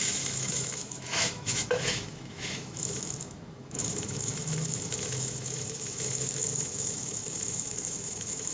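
Mustard seeds trickling from a plastic jar into a small glass jar: a faint, soft patter of seeds on glass, with a few light clicks about one and a half seconds in.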